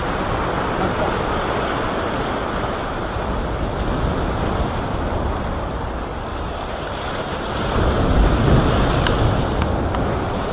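Rough ocean surf washing and breaking against a rock breakwater, with wind buffeting the microphone; the surf swells louder about seven and a half seconds in.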